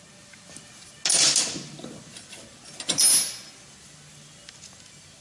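Two short metallic clatters about two seconds apart, the second ending in a brief high ring: an Allen key and gear parts being handled against the metal housing of a Monarch 10EE lathe apron.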